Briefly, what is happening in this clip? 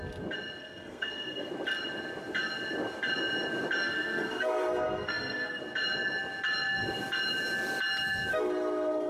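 NJ Transit commuter train with a Multilevel cab car leading, sounding its horn in the grade-crossing pattern: two long blasts, a short one and a long one. A crossing bell rings steadily underneath as the train rumbles past.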